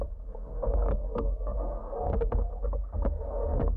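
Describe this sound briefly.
Water rushing and splashing along the hull of a racing eight under way, rising and falling in level, with many sharp clicks from the oars and rigging. The sound is somewhat muffled, with little in the high end.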